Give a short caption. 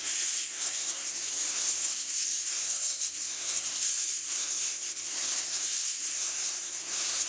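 Compressed air blasting from a wand nozzle into a wool rug's pile: a loud, steady hiss that swells and dips as the wand is swept back and forth, knocking out embedded dry soil before the rug is washed.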